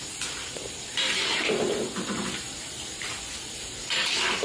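Metal slotted spoon scraping and clattering against a wok and a wire strainer while lifting fried kuih siput out of the oil, in two bursts, about a second in and near the end, over the sizzle of the frying oil.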